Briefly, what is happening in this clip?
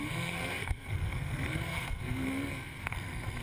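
A KTM motocross bike's engine under hard riding, revving up and dropping off again and again as the throttle is opened and closed.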